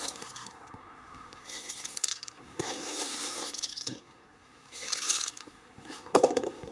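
Dry dog kibble scooped and poured into aluminium pots, the pellets rattling against the metal in several short bursts. A louder metallic clatter of the pots comes near the end.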